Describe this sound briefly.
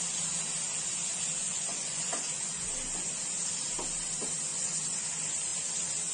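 Bombay duck (bombil) shallow-frying in oil in a pan over a full gas flame, a steady high sizzle, with a few light clicks of a spatula against the pan and fish.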